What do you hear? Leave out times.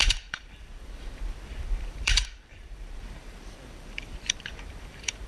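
Shotgun shots.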